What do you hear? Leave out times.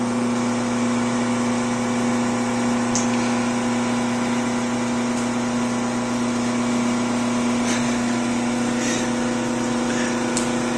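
Steady electrical appliance hum.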